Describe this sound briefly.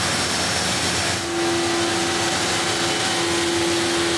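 Machine tool running as it machines and threads the neck of an aluminium scuba cylinder: a steady mechanical noise with a hiss and a steady hum, changing abruptly a few times.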